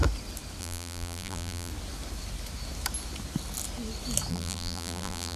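Red pandas eating chopped carrot and apple: faint chewing and crunching with scattered small clicks, and one sharper knock just after the start.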